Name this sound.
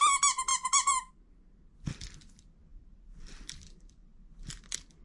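dog toy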